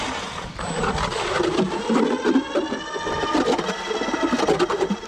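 StrikeMaster battery-powered electric ice auger drilling into lake ice, its motor whining steadily under load, then stopping just before the end.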